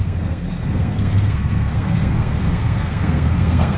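Interior of a PAZ-320402-05 bus under way: the diesel engine's steady low drone with road and body noise around it.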